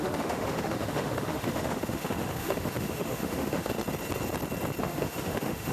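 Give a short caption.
Steady aircraft noise, most like a helicopter's rotor and turbine heard from on board, with faint steady high whines over it.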